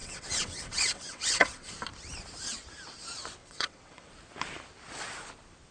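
Carbon fishing pole being drawn back hand over hand, sliding and rubbing against the angler's hands and sleeves in a run of short rasping swishes about two a second. The swishes thin out and grow fainter after about four seconds.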